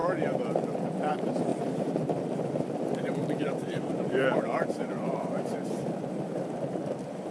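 Steady rushing noise of wind on the microphone mixed with wheels rolling over rough, cracked asphalt while riding, with a few faint muffled voice fragments in it.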